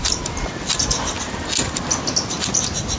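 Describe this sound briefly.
Scissors snipping through horse tail hair as the ends of the tail are trimmed.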